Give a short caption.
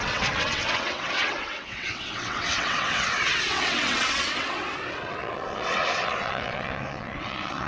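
Wren 160K Pro turbine of a large radio-controlled sports jet in flight: a steady jet roar and whine.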